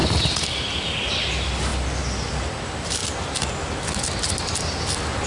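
A treecreeper's claws scratching and tapping on tree bark as it works at its nest hole: a scatter of short, sharp, high clicks from about three seconds in, over quiet forest ambience.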